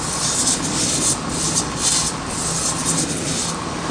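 Wide paintbrush wet with sodium hydroxide solution being swept back and forth over paper: a soft, scratchy brushing in repeated strokes, roughly two a second.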